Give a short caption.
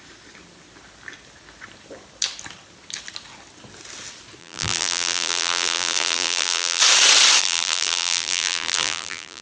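A person chewing and biting a sandwich, with small mouth clicks.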